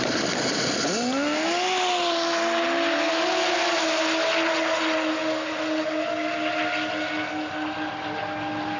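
Drag-racing snowmobiles launching off the line. About a second in the engines sweep sharply up in pitch, then hold a steady, slowly climbing note as the sleds accelerate down the strip, fading with distance in the second half.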